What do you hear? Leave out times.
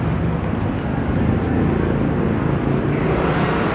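Steady city traffic noise.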